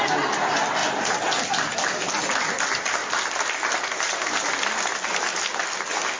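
Audience applauding, many hands clapping in a dense, steady patter, with a few voices mixed in near the start.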